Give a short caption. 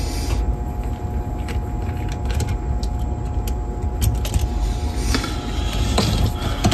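Small scattered clicks and taps of hand work on a cassette deck's tape mechanism as it is taken apart again to redo a wrongly fitted drive belt.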